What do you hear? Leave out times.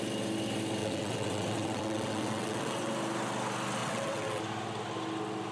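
Great Dane Super Surfer stand-on commercial mower running steadily while mowing, its engine holding an even note with small shifts in pitch as it moves across the lawn.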